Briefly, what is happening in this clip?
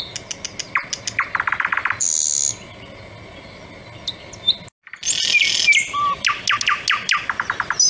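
A nightingale singing: loud phrases of rapid repeated notes, dry clicking rattles and short whistles, with brief pauses between phrases.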